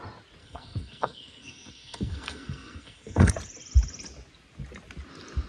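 Footsteps of a person walking on a country path: irregular knocks and scuffs, two louder steps about three and three and a half seconds in. A bird trills briefly at the same time.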